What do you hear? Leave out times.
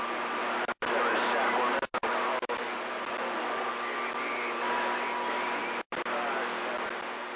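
CB radio receiver on channel 28 putting out garbled, unintelligible voices through static, with several steady whistling tones underneath.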